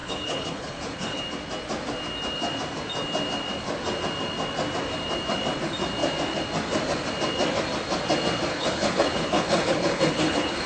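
Queensland Rail BB18¼ class steam locomotive approaching under steam, with a fast, even beat of exhaust chuffs over the rumble of the train, growing louder as it nears.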